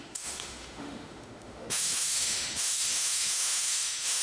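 A few light metallic clicks as an air blow gun is snapped into a pneumatic quick coupler. About two seconds in, compressed air starts hissing loudly out of the blow gun in three long blasts, the last still going at the end.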